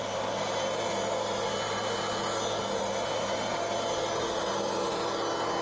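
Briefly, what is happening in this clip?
Handheld corded fan-motor appliance running steadily, a rushing of air with a high motor whine.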